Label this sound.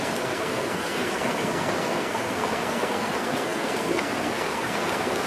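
stream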